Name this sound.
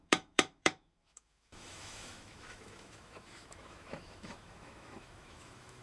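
hammer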